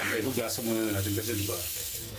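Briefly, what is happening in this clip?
A woman's voice singing in held, wavering notes over a steady hiss.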